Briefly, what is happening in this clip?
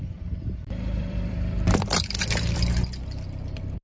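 A car tyre rolling slowly over objects and crushing them, in three short bouts: rubber toy chickens squashed with crackling, a plastic Rubik's cube cracking apart with a sharp crack, and a plastic drink bottle bursting and spraying liquid, ending in a sharp crack. The car's engine runs low underneath.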